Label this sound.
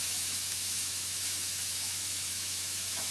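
room noise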